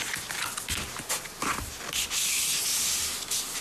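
Tarot cards being gathered up and slid across a wooden tabletop by hand: a few light taps and clicks in the first two seconds, then a soft rubbing, sliding hiss.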